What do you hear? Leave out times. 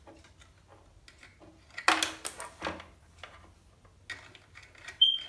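Small plastic toy pieces clicking and clattering as they are handled and set into a plastic toy house.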